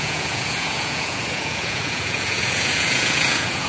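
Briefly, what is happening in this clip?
Steady road traffic passing close by, mostly motorcycles and cars with trucks among them.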